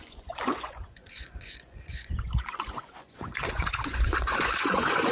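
A hooked chub splashing and thrashing at the water's surface as it is reeled in to the shore, the splashing louder and busier over the last two seconds as the fish reaches the shallows.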